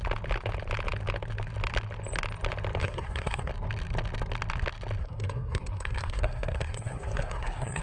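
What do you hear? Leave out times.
A cyclocross bike rattling and scraping over rough trail, with a constant low wind rumble on the microphone and many small knocks throughout.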